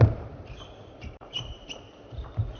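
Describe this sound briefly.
Table tennis rally: the celluloid-plastic ball clicks off the paddles and table in quick alternation, with shoe squeaks on the court floor.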